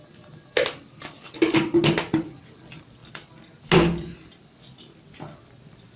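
Metal utensils clinking and knocking against a metal wok: a few scattered knocks, a quick cluster about two seconds in, and a louder knock with a short ring about four seconds in.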